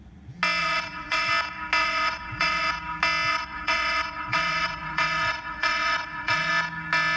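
iPhone alarm ringing: a bright chiming tone repeating about every two-thirds of a second, starting about half a second in, with a low buzz pulsing under it about every two seconds.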